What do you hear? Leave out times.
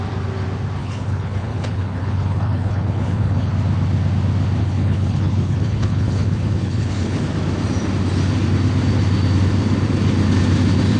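A train of tank cars rolls past close by, with loud wheel clatter on the rail joints.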